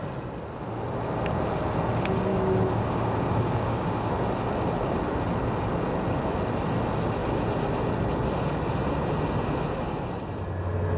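Low, steady rumble of a diesel locomotive idling. Near the end a louder low rumble builds as an approaching train comes in.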